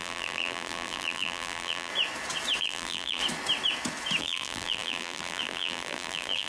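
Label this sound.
chick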